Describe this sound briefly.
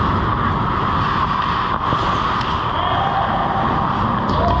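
Steady indoor ice-rink ambience picked up by a camera in the goal net.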